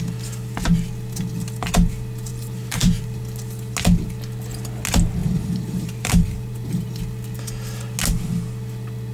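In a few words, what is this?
card toploaders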